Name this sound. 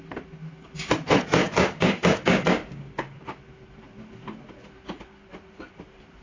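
hammer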